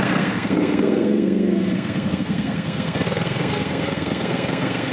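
Sport quad bike (ATV) engine running under throttle as it is ridden through mud, its pitch shifting as the rider works the throttle.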